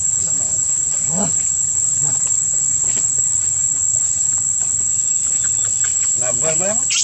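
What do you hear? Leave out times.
Insects droning steadily at a high pitch.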